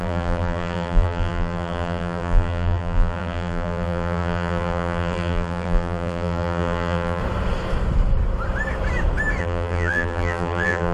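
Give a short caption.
Airbus A330-941's Rolls-Royce Trent 7000 jet engines running steadily as it lands and rolls out on the runway.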